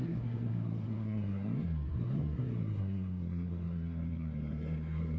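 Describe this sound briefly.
Turbocharged Yamaha Sidewinder snowmobile engine revving hard and backing off over and over as the sled accelerates.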